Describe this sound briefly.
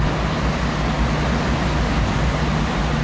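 Steady road and engine noise of a moving car heard from inside its cabin in a road tunnel: a constant low rumble of tyres and engine with a faint steady hum.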